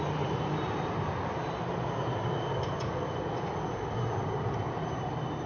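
City tram passing close by: a steady low rumble with a faint high whine that sets in about half a second in.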